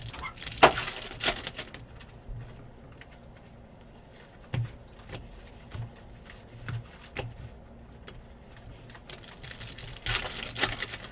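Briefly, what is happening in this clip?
Trading card packs being torn open by hand: four crackling bursts of foil wrappers ripping and crinkling, with small clicks and taps of cards being handled and laid down in between.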